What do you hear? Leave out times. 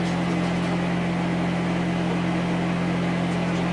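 An engine idling steadily: a constant low hum with no change in speed.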